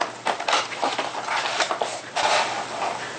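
Cardboard packaging being handled as a magnetic-closure box is opened: a scattering of light taps and clicks with short rustles.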